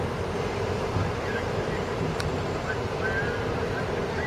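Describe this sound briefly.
Steady traffic noise from a busy multi-lane city boulevard: many cars running past together as a continuous rumble and hum, with no single vehicle standing out.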